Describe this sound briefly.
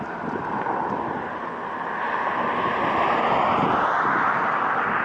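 Ro-Ro cargo ship passing close at speed.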